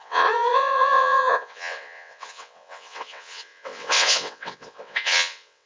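A drawn-out cry held at one high pitch for just over a second. It is followed by scattered rustling and handling noises, the two loudest about a second apart.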